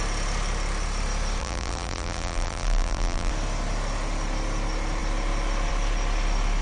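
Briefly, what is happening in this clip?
MAN TGX 26.400 truck's straight-six diesel engine idling steadily.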